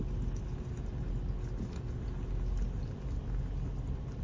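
Ground beef and onions cooking in an enamelled cast-iron pot: a soft sizzle with light scrapes and ticks from a spatula stirring and breaking up the meat, and one sharper click near the end.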